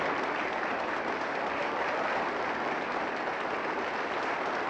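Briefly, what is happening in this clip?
Large theatre audience applauding in a steady, dense ovation, the crowd standing in the boxes and galleries.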